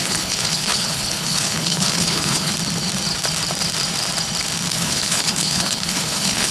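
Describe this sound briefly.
Gold wire sparkler burning, a steady fizzing hiss dotted with many small sharp crackles as sparks burst off it.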